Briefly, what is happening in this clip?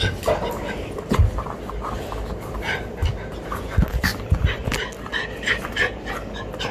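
Two small pet dogs greeting excitedly at close range: panting and whimpering, with many short clicks and taps.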